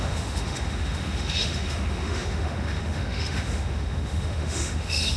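Wind buffeting the microphone, a steady low rumble, with a few faint short high chirps scattered through it.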